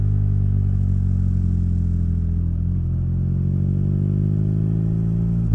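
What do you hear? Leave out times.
BMW R nineT boxer-twin motorcycle engine and Akrapovic exhaust running on the move. The engine note slowly falls and rises as the bike slows and speeds up, with several short louder spells.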